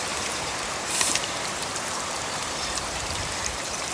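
Shallow stream trickling and burbling steadily.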